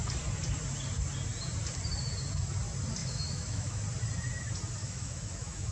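Outdoor ambience: a steady low rumble like wind on the microphone, with a faint high steady tone and a few brief, faint high chirps in the middle.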